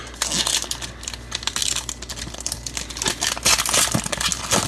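Wrapper of a Topps Gypsy Queen baseball card pack being torn open and crinkled in the hands: a dense run of sharp crackles, with a louder crack near the end.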